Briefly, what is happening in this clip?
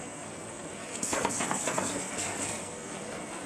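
Automatic corrugated partition assembling machine running in a repeating cycle.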